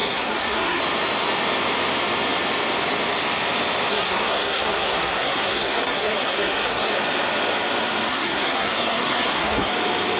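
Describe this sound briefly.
John Deere tractor and a Lewis Brothers windrower running steadily, the windrower churning and rolling dry chicken litter into a windrow.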